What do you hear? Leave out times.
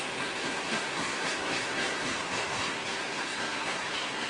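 Oil-train tank cars rolling past: a steady rumble and hiss of steel wheels on rail.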